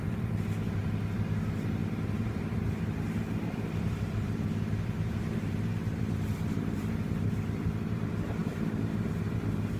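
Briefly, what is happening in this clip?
Passenger ferry's engines running at a steady cruising drone, heard on board: an even low hum that does not change.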